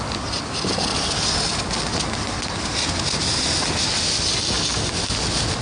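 Footsteps rustling and crackling through leaves and undergrowth, with scattered light clicks; the rustling is thickest in the middle of the stretch.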